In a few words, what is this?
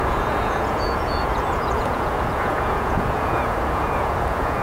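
outdoor ambience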